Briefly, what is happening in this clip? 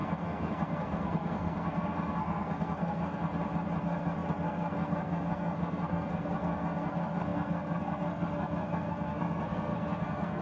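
Volvo B9TL double-decker bus's rear-mounted six-cylinder diesel engine running while the bus drives, heard inside the passenger saloon. The engine note is steady.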